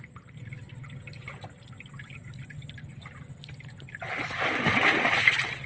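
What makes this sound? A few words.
water splash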